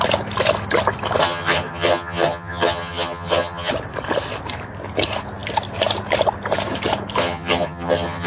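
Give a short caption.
A dog's mouth lapping and splashing in a plastic tub of water as it noses for a ball floating in it.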